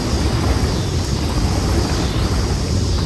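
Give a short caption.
River waterfall: water rushing and splashing over the falls in a steady, unbroken wash of sound.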